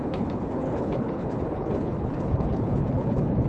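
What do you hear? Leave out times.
Wood fire burning in a fireplace: a steady low rush of flames with frequent sharp crackles and pops from the burning logs scattered throughout.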